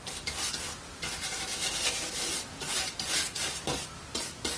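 Paintbrush scrubbing oil paint onto canvas in repeated short, uneven strokes.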